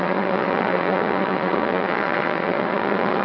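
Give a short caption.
Multirotor drone's electric motors and propellers whining steadily, heard close up from the camera mounted on the drone, as it hovers carrying a heavy test payload.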